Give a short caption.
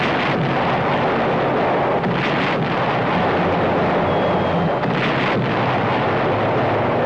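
Artillery barrage.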